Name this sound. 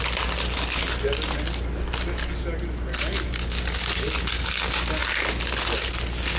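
card pack wrapper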